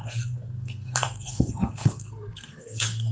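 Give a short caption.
Close-up sounds of fingers mixing rice with mustard greens on a plate: soft wet squishing and crackling, with three sharp clicks spread through. A low hum runs underneath.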